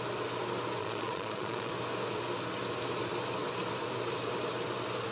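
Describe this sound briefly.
Onion pieces sizzling steadily in hot oil in a frying pan, with a dense crackle and a steady low hum underneath.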